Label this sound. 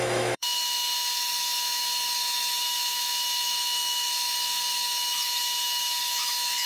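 metal lathe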